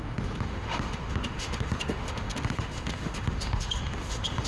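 Basketball being dribbled and bounced on an outdoor asphalt court, a string of irregular sharp knocks mixed with the footsteps of players running.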